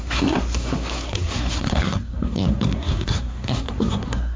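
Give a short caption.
Irregular clicks, crackles and rustles: handling noise on a handheld phone's microphone, with a few brief faint low sounds.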